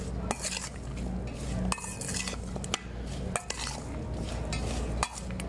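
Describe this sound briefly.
Metal spoon stirring berries with sugar and orange juice in a stainless steel mixing bowl: irregular clinks and scrapes of the spoon against the bowl, over a steady low hum.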